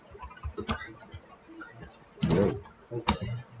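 Computer keyboard typing: an uneven run of separate key clicks as a sentence is typed, with a short vocal sound about two and a half seconds in.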